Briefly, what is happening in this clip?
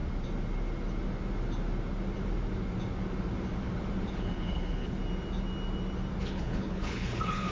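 Cabin noise inside a Nova hybrid city bus, a steady low hum of the drivetrain under road noise.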